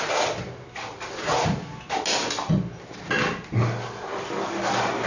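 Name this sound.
texturing comb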